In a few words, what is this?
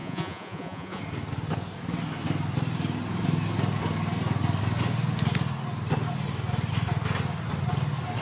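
engine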